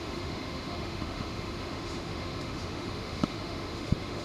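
Steady mechanical background rumble and hiss, with a faint steady whine, broken by two sharp clicks a little past the middle.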